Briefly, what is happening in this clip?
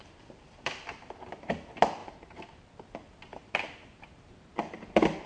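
Handling clatter on a hard plastic cooler lid: a run of sharp clicks and knocks.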